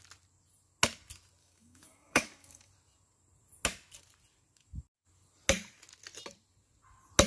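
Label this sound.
machete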